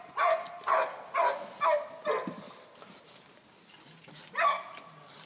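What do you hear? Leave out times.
A dog barking.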